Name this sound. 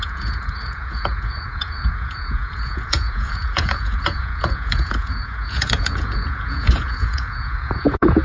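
room tone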